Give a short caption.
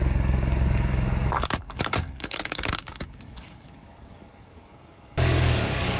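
A car engine runs low and steady while its tyre rolls over and crushes objects, giving many sharp cracks and crunches.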